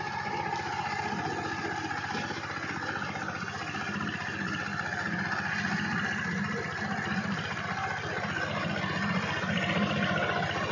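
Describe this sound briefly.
Single-cylinder diesel engine of a two-wheel power tiller running steadily under load as its rotary tiller churns through wet paddy mud, with a fast, even chugging.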